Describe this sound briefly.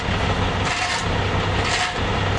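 Shovel and broom scraping loose gravel on asphalt in a series of short scrapes over the steady running of heavy equipment's engines.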